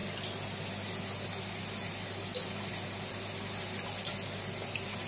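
Running water and pump of an aquarium quarantine tank: a steady hiss with a low hum, and a few faint clicks or drips about halfway and near the end.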